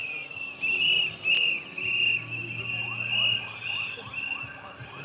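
Several hand whistles blown in repeated short, warbling blasts from a marching crowd, overlapping one another.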